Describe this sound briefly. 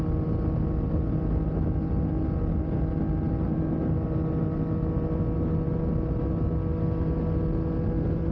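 Yamaha MT-09 inline-three with an Akrapovič exhaust under way, its engine note climbing slowly, holding steady.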